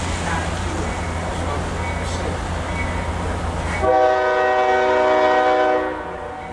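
A steady low rumble, then about halfway in a locomotive horn sounds one long blast of about two seconds, several tones at once, from an approaching train.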